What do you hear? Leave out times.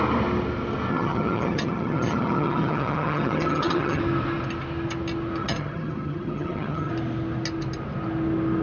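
Drone of a propeller airplane passing overhead, its pitch slowly falling, with a few faint clicks.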